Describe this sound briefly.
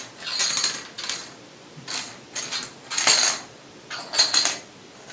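Small bottle cap batted by a kitten, skittering and clattering across a hard floor in irregular runs of light, sharp clicks.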